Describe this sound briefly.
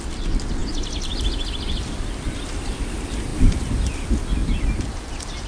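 Birds singing in open country.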